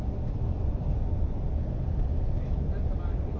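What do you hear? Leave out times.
Steady low rumble of road and engine noise inside a moving bus.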